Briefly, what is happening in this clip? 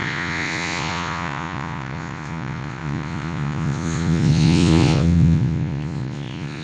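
Road traffic going by, with a motor vehicle passing close.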